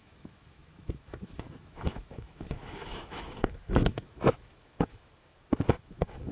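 Footsteps through leafy undergrowth: rustling leaves and an irregular string of sharp knocks and snaps, the loudest about three and a half to five and a half seconds in.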